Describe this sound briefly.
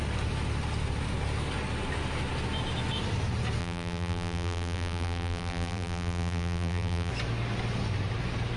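Truck engine running steadily under way, a low, even drone with road noise, heard from inside the cab.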